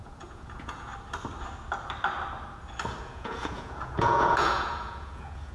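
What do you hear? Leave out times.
Metal-on-metal clicks and knocks as a Cat 40 taper tool holder is worked up into a Lagun knee mill's spindle and lined up on its drive dog.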